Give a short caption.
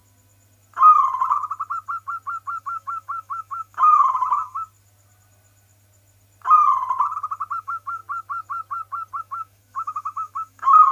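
Zebra dove (local Indonesian perkutut) singing: phrases of fast, evenly spaced cooing notes broken by short pauses, each with one or two louder accented coos.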